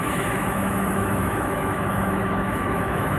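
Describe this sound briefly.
PET preform injection molding machine with robot arm pickup running, a steady mechanical drone with a steady hum.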